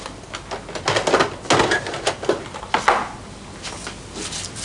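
A run of light clicks and knocks from a videocassette and its plastic case being handled at a video recorder. The sharpest knock comes about two and a half seconds in.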